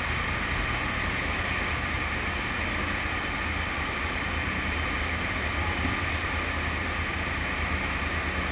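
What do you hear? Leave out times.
Motorcycle engine running at low speed as the bike rolls up a steel ramp and onto a ferry's car deck.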